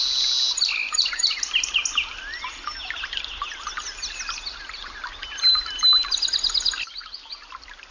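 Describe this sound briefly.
Recorded birdsong ambience.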